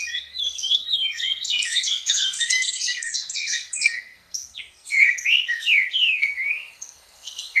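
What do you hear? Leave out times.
Several Brazilian wild songbirds singing at once: a dense, continuous mix of quick high chirps and trills, with overlapping songs and only brief lulls.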